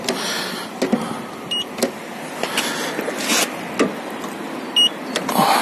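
Handheld paint thickness gauge giving four short, high beeps as its probe is pressed against the car's body panels, each beep marking a reading of the paint layer. Light clicks and taps fall in between.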